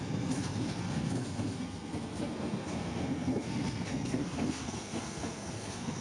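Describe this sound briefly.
A passenger train hauled by a class 371/372 electric locomotive passes close by: a steady loud rumble of wheels on rail with irregular clicks as the coaches run over the rail joints, and a few brief high squeals from the wheels.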